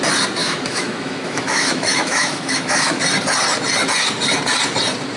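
Small hand plane shaving the edge of a wooden block in quick repeated scraping strokes, rounding over its corners.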